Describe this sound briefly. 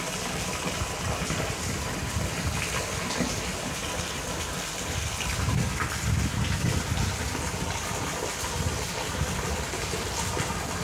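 Steady rushing water noise.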